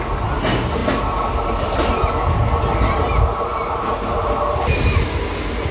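Electric train running on the line: a low rumble of wheels on track with a few clacks, and a steady high whine that cuts off about five seconds in.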